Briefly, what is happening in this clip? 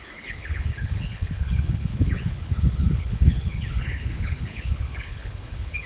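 Chorus of New Zealand bush birds: several birds giving short whistled notes and quick chirps, scattered and overlapping.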